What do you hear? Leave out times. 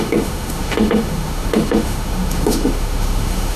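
Light clicks and taps of small watchmaking tools on watch parts.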